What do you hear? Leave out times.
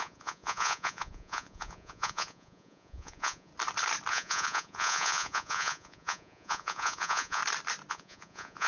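Plastic stickerless 3x3 speedcube being turned fast: bursts of rapid clicking layer turns with short pauses between them, and a few duller knocks just after the densest burst.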